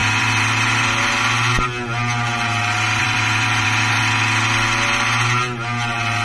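Cooling fan of a Mydel MP304 Mark II power supply running under transmit load, a steady pitched drone with many overtones that sounds absolutely terrible, with one click about one and a half seconds in, recorded on a mobile phone. The fan feels unbalanced and loose when turned by hand, probably with more play than there should be.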